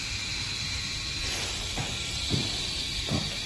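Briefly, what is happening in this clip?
Micropigmentation (permanent-makeup) pen running with a faint, steady high whir and hiss.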